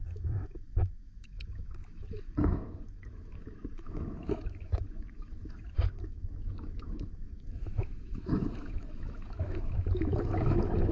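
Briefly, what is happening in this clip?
Muffled water sound heard through a camera held underwater: a steady low rumble of moving water, with bubbling and gurgling that comes and goes and scattered sharp knocks.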